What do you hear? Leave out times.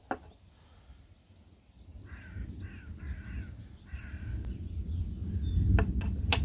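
Painted pebbles clicking as they are handled and set down on a tabletop.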